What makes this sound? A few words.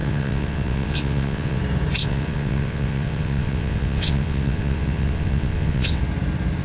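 bird chicks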